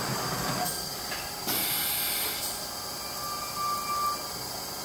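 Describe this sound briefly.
Equiptop Hitech EMV-600 CNC vertical machining center running.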